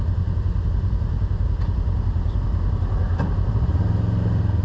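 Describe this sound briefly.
Kawasaki Teryx KRX side-by-side's parallel-twin engine running on the trail.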